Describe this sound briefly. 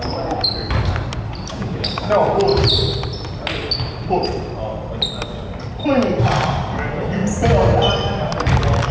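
Basketball game sounds in a gym: sneakers squeak on the hardwood court again and again in short high chirps, a ball bounces, and voices talk and call out around the court.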